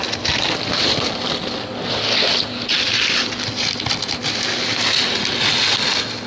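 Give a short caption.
A hand rubbing over a handwoven rug of plastic-bag strips, the plastic rustling and crinkling in irregular bursts with small clicks.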